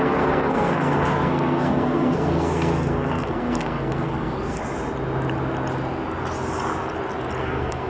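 A steady low mechanical hum over background noise, slowly getting quieter.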